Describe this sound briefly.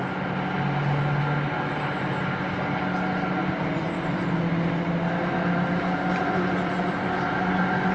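Kasprowy Wierch aerial cable car running.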